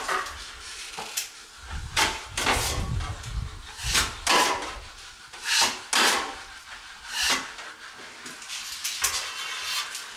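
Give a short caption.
Drywall trowel scraping and clacking against a hawk and across the wall as joint compound is skimmed on, in irregular sharp strokes.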